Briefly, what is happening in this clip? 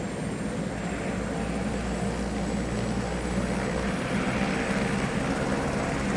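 Piper PA-34-220T Seneca's twin turbocharged piston engines running steadily at taxi power, propellers turning, as the plane taxies away.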